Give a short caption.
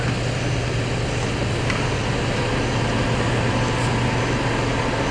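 Steady low hum of a motor vehicle engine running, over a faint outdoor noise.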